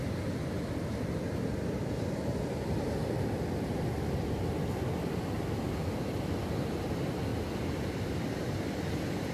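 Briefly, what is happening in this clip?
Heavy surf of the Indian Ocean breaking on a sandy beach: a steady, low rumble of waves with no breaks.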